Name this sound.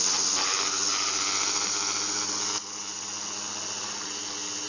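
string trimmer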